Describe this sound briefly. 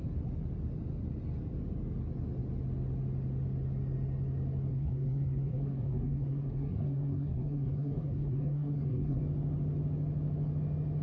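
Bus engine and road rumble heard from inside the cabin of a moving coach: a steady engine note holds for most of the time.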